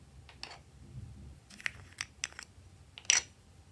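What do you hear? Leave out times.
Small plastic makeup pots being handled and their screw lids opened.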